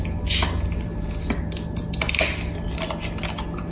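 Plastic water bottle being handled: a few light, irregular clicks and crackles of plastic, with the sharpest one about two and a half seconds in.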